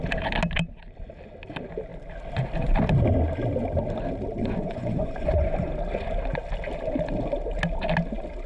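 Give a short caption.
Muffled water sound picked up by a submerged camera: water rushing and bubbling around it.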